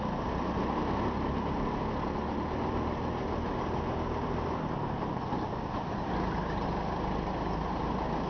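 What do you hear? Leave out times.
Go-kart driving at racing speed, heard from on board.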